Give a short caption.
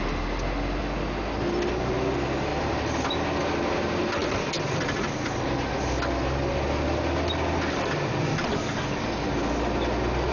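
Inside the cab of a MAZ tanker truck on the move: the diesel engine runs steadily with road noise, and short clicks and knocks come from the cab now and then.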